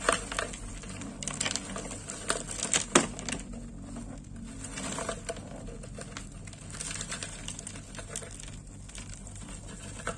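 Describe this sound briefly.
Crushed ice crunching and crackling as fingers squeeze and pack it, in irregular bursts.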